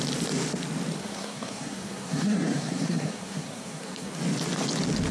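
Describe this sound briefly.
Wind buffeting the microphone, with irregular rustling of clothing and handling noise as a bait catapult's pouch is loaded.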